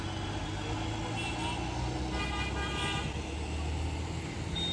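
Road traffic at a busy junction: a steady low rumble of engines from motorcycles, auto-rickshaws and a bus, with a vehicle horn honking for under a second about two and a half seconds in, and a shorter, fainter toot a little before it.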